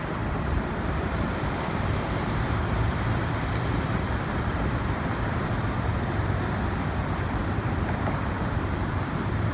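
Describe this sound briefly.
Steady outdoor rooftop ambience of road traffic and wind.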